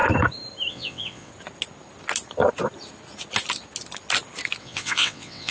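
Dry bamboo twigs and leaf litter crackling and snapping in irregular sharp cracks as a gloved hand pushes through a bamboo clump. A few short bird chirps about half a second in.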